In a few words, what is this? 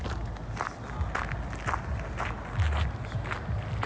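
footsteps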